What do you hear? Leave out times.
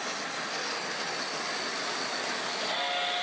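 Toy electric train rolling around its track in a steady clatter.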